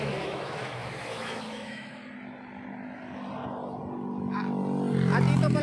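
A motor vehicle engine running with a steady low hum that grows louder about four and a half seconds in.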